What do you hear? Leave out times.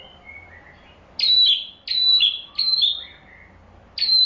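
Male white-rumped shama (murai batu) singing.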